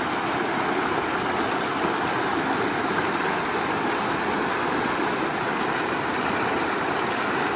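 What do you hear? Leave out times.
Whole fish sizzling on a hot stone slab over a wood fire, a steady hiss with many small crackles.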